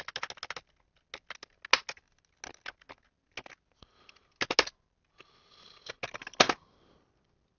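Typing on a computer keyboard: quick, irregular keystroke clicks in short runs, stopping about six seconds in.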